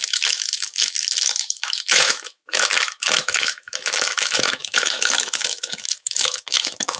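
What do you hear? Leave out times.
Plastic wrapper of a trading card pack torn open and crinkled by hand.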